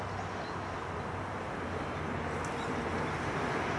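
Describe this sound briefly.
Container ship under way.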